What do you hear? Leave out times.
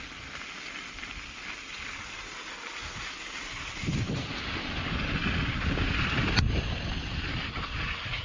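Mountain bike riding down a dirt trail: tyres rolling over the dirt, rattling from the bike and wind on the camera microphone.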